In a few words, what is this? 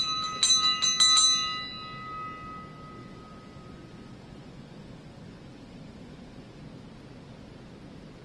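bell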